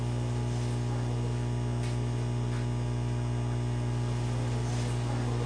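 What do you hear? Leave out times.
A steady low hum.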